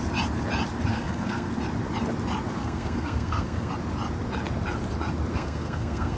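A pug whimpering in short, high, repeated whines, about two or three a second, over a steady low rumble.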